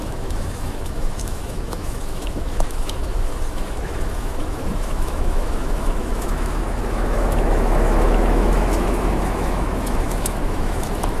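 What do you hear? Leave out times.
Wind rumbling over the microphone of a GoPro action camera on a moving bicycle, with tyre and road noise and scattered small clicks and ticks.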